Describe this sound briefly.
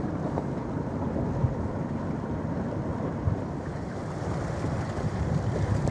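Waterfront ambience as a large car ferry passes: a steady low rumble under wind buffeting the microphone.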